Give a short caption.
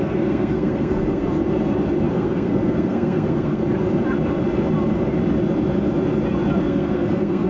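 Steady cabin noise inside a Boeing 727 as it taxis: the engines' low, even drone heard through the fuselage.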